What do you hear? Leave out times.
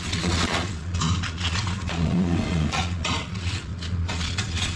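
Metal tongs clicking and scraping against an air fryer's basket and rack as breaded hot dogs are turned over.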